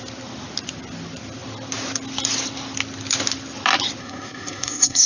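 A few short clicks and rustles of small objects being handled, over a faint steady hum.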